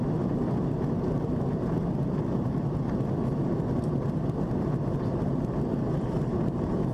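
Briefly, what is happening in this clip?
Steady cabin noise of an Airbus A330-300 climbing at high altitude: engine and airflow noise heard inside the cabin at a window seat, a dense low rushing hum that does not change.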